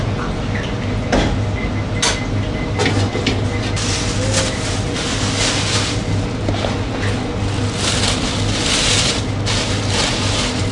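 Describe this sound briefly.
Gloved hands scattering grated cheese and shredded ham onto a pizza base in a metal pan.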